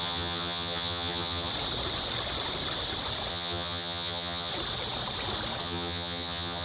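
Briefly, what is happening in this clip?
Water rushing steadily over a small waterfall or weir, an unbroken hissing noise that makes the recording noisy.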